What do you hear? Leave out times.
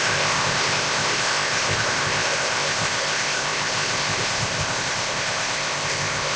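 Large waterfall.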